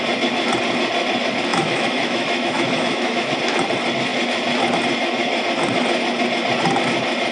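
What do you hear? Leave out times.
Metal lathe running steadily, spinning a welded propeller shaft with its universal-joint yoke clamped in the four-jaw chuck: an even machine drone.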